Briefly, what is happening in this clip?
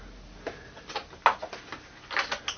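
Hard plastic side cover of a Honda CT125 clicking and knocking as it is pressed and worked into place by hand.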